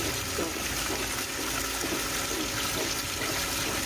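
Water gushing out of a draining circular fish pond's outlet and splashing onto concrete below: a loud, steady rush of falling water.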